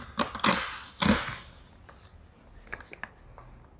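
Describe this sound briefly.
Toy XM1014 Benelli M4 gel blaster shotgun being handled and worked: many sharp plastic clicks and clacks, bunched in clusters with short pauses between them.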